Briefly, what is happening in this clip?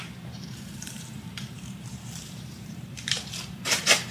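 Biting and chewing crispy fried chicken close to the microphone.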